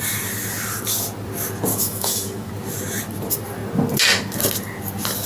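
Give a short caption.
Crayon scratching on paper in short drawing strokes, faint.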